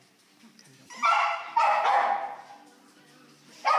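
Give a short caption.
Cairn terrier × miniature schnauzer cross puppy barking in high-pitched yaps.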